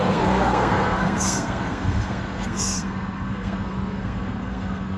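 Road traffic passing on a city street: a steady rumble with a low, even hum under it, a little louder in the first second or two.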